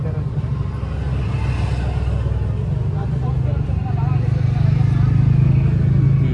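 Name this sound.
engine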